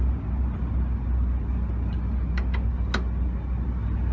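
Metallic clicks of a spanner on the tight nut of a VW T4 track rod end ball joint as it is turned a little at a time: one sharp click at the start, then a few lighter clicks between two and three seconds in, over a steady low hum.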